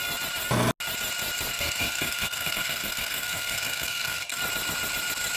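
Benchtop drill press running with a 1-inch bit boring into a clamped MDF block: a steady hiss with a constant high whine, which cuts out briefly about half a second in.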